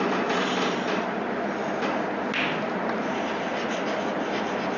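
Chalk scratching on a chalkboard as words are written, with one sharp tap of the chalk on the board about two seconds in.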